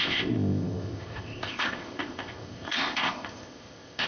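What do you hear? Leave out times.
Irregular metallic clinks, knocks and rattles of sheet-steel smoker parts and bolts being handled and fitted together during assembly, with a few louder knocks scattered through.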